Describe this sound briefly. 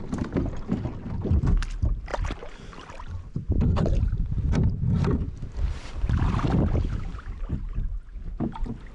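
Plastic fishing kayak being slid and bumped over a gravel launch ramp into shallow water, with irregular knocks on the hull and boots splashing while wading.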